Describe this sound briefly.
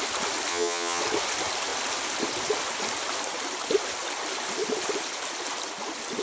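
Water flowing steadily like a stream.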